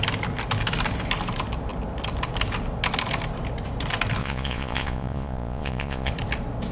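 Typing on a computer keyboard: quick runs of keystrokes, a brief pause about four and a half seconds in, then slower, sparser keystrokes.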